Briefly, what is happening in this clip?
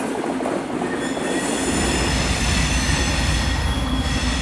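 Diesel locomotives rolling by and moving off, their wheels squealing in high thin tones over the track noise.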